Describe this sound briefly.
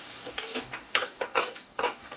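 Irregular sharp clicks and taps of a screwdriver working small Phillips screws out of the plastic pull-start guide on a generator's metal case.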